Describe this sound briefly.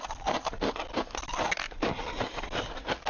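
Pink-tinted freezer frost and hard ice being bitten and chewed, a dense, continuous run of loud crunches and crackles.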